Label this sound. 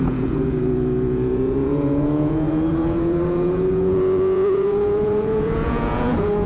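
motorcycle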